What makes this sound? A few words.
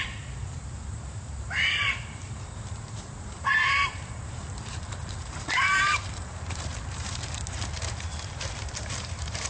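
crow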